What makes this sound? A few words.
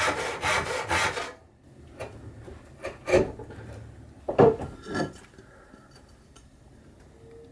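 hand saw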